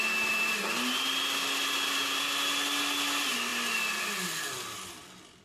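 Electric blender running on a liquid cream mixture (milk, condensed milk, cream and vanilla). Its motor pitch steps up about a second in, drops back a little past three seconds, then the motor winds down and stops near the end.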